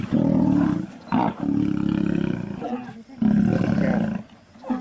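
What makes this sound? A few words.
lion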